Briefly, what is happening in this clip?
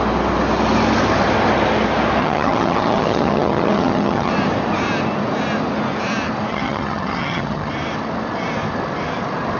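Airbus A330's twin jet engines on final approach, gear down: a steady jet rumble growing as it nears.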